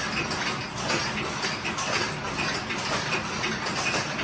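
Mechanical pendulum wall clocks ticking faintly, the ticks of several clocks overlapping unevenly.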